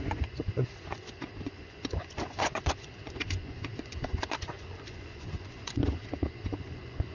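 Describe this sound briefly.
Irregular metal clinks and light knocks of a wrench and steel parts being handled at a shaper's machine vise while the workpiece setup is changed.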